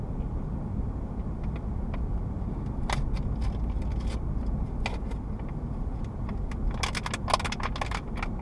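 Steady low rumble of a car driving, heard from inside the cabin, with scattered light clicks and rattles that crowd together near the end.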